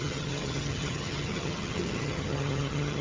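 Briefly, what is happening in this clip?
Road traffic passing.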